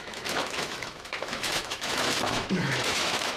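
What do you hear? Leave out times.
Crinkling and rustling of a paper sheet and a disposable aluminium foil pan as a large meat roll is rolled off the sheet into the pan.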